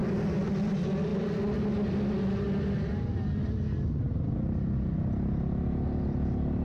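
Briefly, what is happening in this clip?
Motocross bike engine heard from an onboard camera, very loud throughout, its revs rising and falling as it is ridden around a dirt supercross track.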